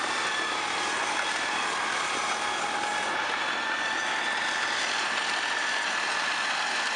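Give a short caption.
John Deere wheel loader with a front-mounted snow blower running steadily while it throws snow, a loud, even rush of noise with a steady high-pitched whine on top.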